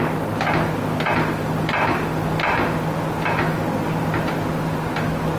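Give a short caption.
Kitchen knife cutting a soft sponge cake on a stainless-steel plate, its tip clicking against the steel with each downward cut.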